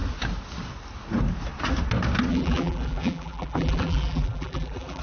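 A car's front bucket seat being lowered and worked into place on the floor pan: an irregular series of knocks, thumps and scrapes as the seat frame bumps against the floor and body.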